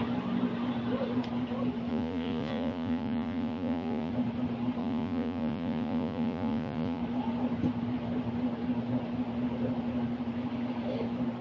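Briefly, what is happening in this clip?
A steady low hum, like a running motor, holding one pitch without a break.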